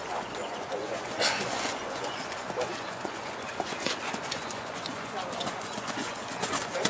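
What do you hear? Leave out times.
Hoofbeats of a grey horse trotting and cantering on sand arena footing: irregular soft thuds.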